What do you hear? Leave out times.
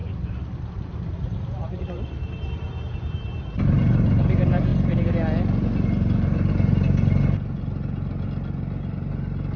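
Town street noise with vehicle engines running and some voices, in several abruptly changing clips.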